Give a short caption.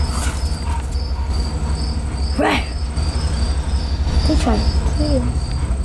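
Two dogs, a Cane Corso and a bulldog, play-wrestling: scuffling and light knocks throughout.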